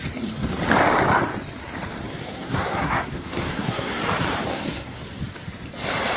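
Skis scraping across packed snow in a series of turns: a hissing scrape with each turn, four or five in all, over wind rumbling on the microphone.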